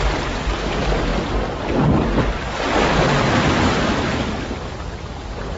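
Sea waves washing at the shore, swelling about two seconds in and easing off toward the end.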